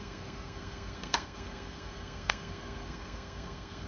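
Two sharp clicks, the first louder, a little over a second apart, as a cover cap is pressed and snapped into the lock-cylinder access hole on the edge of an Acura MDX's front door, over a steady background hum.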